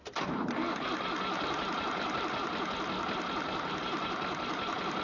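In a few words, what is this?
tractor engine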